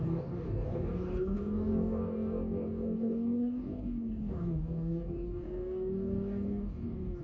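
Lowered Volvo's engine heard from inside the cabin as it accelerates: its note climbs, drops about four seconds in at a gear change, climbs again and drops once more near the end.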